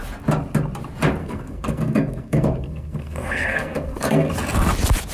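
Gloved hands working inside a gas furnace cabinet: scattered light clicks, taps and rustles as wiring and sheet-metal parts are handled, with one heavier thump about four and a half seconds in.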